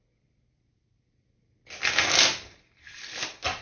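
A deck of playing cards being shuffled by hand. There is a quick, loud rush of cards about two seconds in, followed by two shorter rustles.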